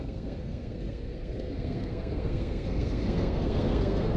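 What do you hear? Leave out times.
Steady wind rushing over the microphone of a camera moving fast downhill behind a longboarder.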